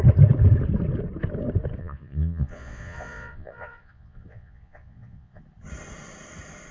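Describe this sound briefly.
Scuba diver breathing through a regulator underwater. A hiss on each inhale alternates with a loud bubbling rumble on each exhale, about four slow breaths.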